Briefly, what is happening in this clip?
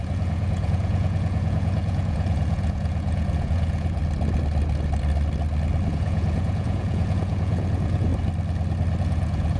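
Light aircraft's radial engine running steadily at idle after start-up.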